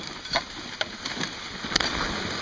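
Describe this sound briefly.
Team of huskies pulling a wheeled training rig along a packed snow trail: a steady rushing noise of the rig rolling and the dogs running, with irregular clicks and knocks from the rig.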